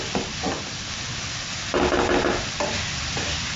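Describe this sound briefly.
Spaghetti noodles and shredded vegetables sizzling in a wok while a spatula tosses and scrapes through them, with scattered knocks of the spatula against the pan.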